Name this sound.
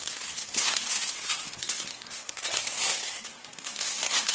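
shrink-wrap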